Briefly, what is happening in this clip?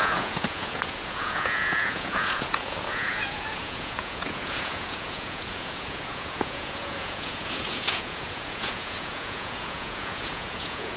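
Small songbird singing short phrases of rapid high chirping notes, repeated several times with pauses between.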